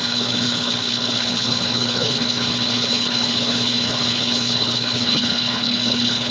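A microwave oven replacement part plugged into mains power for a bench test, giving off a steady electrical hum at an unchanging pitch.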